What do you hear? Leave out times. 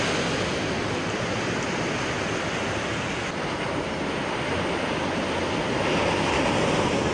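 Ocean surf breaking and washing onto a beach, a steady rushing noise with some wind on the microphone.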